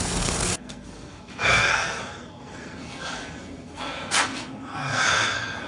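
About a second of hissing VHS tape static, then two loud rasping breaths, the first sudden and fading, the second swelling and falling away about three and a half seconds later.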